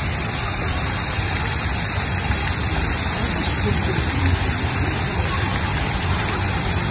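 Steady hiss and splash of a pond fountain's water spray, over a constant low rumble.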